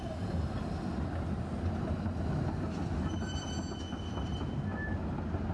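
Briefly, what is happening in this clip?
Articulated low-floor tram passing, its steel wheels running on the rails with a steady rumble.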